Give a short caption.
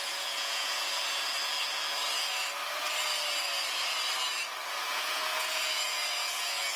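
Angle grinder with a flap disc grinding a 52100 carbon-steel knife blank: steady grinding with the motor's whine wavering and a few brief dips where the load changes.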